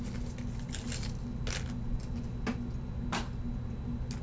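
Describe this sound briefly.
Plastic bag rustling, with light clicks and knocks as a set of small Halloween cookie cutters is handled and taken out.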